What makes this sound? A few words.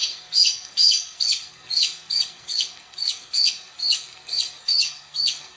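chick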